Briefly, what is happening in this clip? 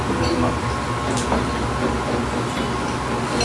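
Light clinks of a glass bowl as fish are handled in it.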